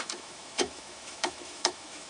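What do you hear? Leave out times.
Screwdriver turning a bolt into tapped holes in a 3D-printed plastic block.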